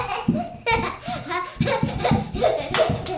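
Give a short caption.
Young girls laughing hard as they dance.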